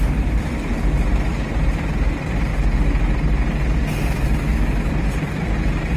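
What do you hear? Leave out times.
Inside a moving Scania K230UB OmniLink bus: its five-cylinder diesel engine and the road give a steady low rumble.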